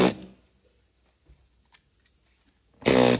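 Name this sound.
air hammer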